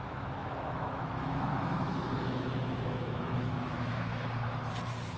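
An engine passing by: a steady low drone that swells to its loudest around the middle and eases off toward the end.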